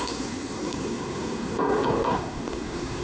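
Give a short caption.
Chicken broth poured from a carton into a stainless steel pot of quinoa, splashing in a few short pours, among scattered drips and small ticks.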